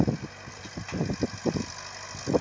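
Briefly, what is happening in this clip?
Komatsu PC78UU mini excavator working in loose dirt: its diesel engine runs under irregular knocking and scraping from the bucket and steel tracks.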